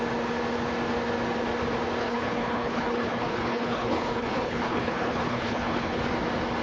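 Saemaeul-ho diesel multiple unit power car standing at idle: a steady drone of engine and cooling fans with a few held tones over it.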